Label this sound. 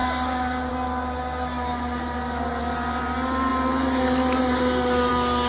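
model boat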